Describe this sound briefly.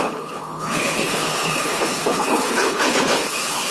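Power tools whirring during assembly work, with a whine that wavers in pitch, over a steady high hum, broken by scattered knocks and clatter.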